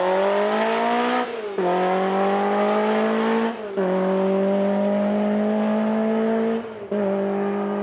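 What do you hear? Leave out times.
Lancia Rally 037's supercharged 2.0-litre four-cylinder engine driven hard.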